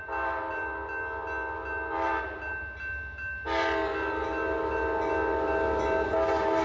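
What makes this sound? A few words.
train horn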